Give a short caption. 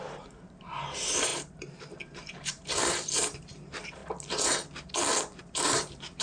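Jjamppong noodles slurped off chopsticks.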